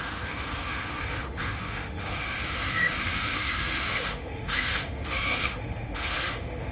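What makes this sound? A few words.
RC excavator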